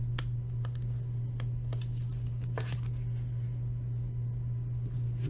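Trading cards and a hard plastic card holder being handled on a table: soft slides with a few light clicks and scrapes, over a steady low hum.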